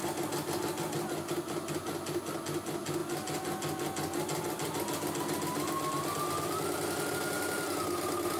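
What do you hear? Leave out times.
CNY E900 computerized embroidery machine stitching a design: a rapid, even run of needle strokes under a steady motor hum.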